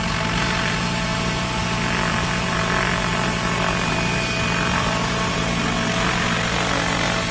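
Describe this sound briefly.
Radio-controlled model helicopter flying, its rotor and drive giving a steady high whine.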